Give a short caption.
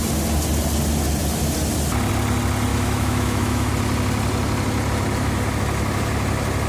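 Threshing machine running steadily at work, a constant loud mechanical drone with a steady hum.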